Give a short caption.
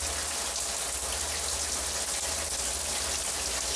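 Shower running: a steady spray of water hissing down onto people and the stall floor.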